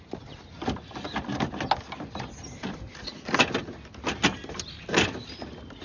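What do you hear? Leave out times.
Hard plastic clicks, knocks and scraping from a 2008 BMW 528xi's headlight assembly being worked loose and pulled out of its mounting by hand.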